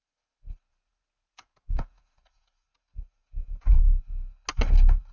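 Plastic case of an ASUS X553S laptop creaking and snapping as the keyboard deck is pried loose around the hinges. A few scattered sharp clicks come first, then a run of louder cracks and knocks in the last two seconds, the sharpest about four and a half seconds in.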